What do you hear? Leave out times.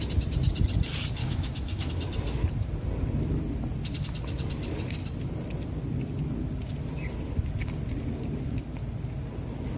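Insects chirring in the grass: a steady high-pitched drone.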